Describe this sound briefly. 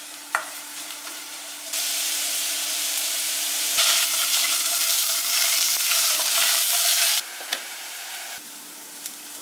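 Ground beef frying and sizzling in a pan as it is stirred. The sizzle comes in three long loud stretches, with quieter gaps holding a few clicks and knocks between them.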